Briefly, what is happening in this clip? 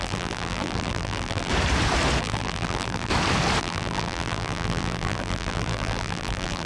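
Steady hiss of wind and water: a broad, even rush with no distinct events and no engine tone.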